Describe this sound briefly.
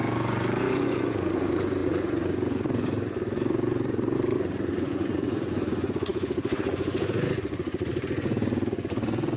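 Yamaha TW200 dual-sport motorcycle's single-cylinder four-stroke engine running at a steady pace while riding.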